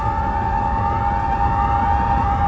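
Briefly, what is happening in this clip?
Sirens wailing, several rising and falling tones crossing one another, over a steady high drone and a low rumble.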